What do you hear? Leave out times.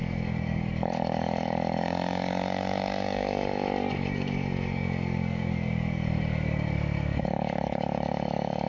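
Motorcycle engine heard close to its exhaust, revving up and down over and over as the bike accelerates and slows on a track, with stretches held at high revs between the pitch drops.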